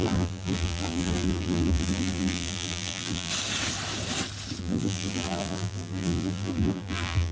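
Handling noise as a folded Segway Ninebot ES2 electric scooter is lifted out of its cardboard box: the cardboard and packaging scrape and rustle, with a few scattered knocks.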